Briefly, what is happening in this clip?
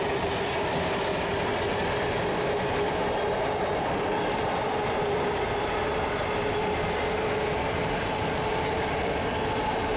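ET22 electric locomotive hauling a container freight train, approaching and growing steadily louder.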